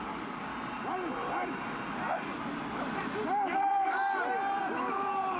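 Men's shouted calls from the football field: pre-snap signals and cadence at the line of scrimmage, with several longer held shouts as the play gets under way. A steady hiss of field noise lies underneath.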